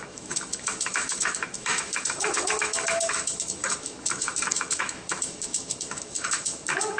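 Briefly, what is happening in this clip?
A utensil stirring and mashing a garlic-and-spice rub in a small glass bowl, in runs of rapid clicking and scraping against the glass with short pauses.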